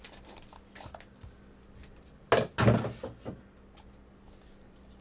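A small trading-card box being slid open, its inner tray pushed out of the sleeve. There are a few soft scrapes and clicks, then two loud thunks close together about two and a half seconds in, followed by a couple of lighter knocks as the box is handled against the table.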